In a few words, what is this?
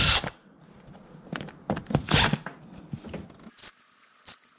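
impact driver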